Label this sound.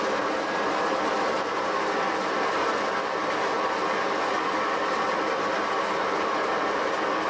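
pet dryer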